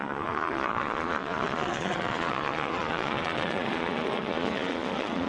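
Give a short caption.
Jet noise from the Frecce Tricolori's formation of Aermacchi MB-339 jet trainers flying past, steady and loud.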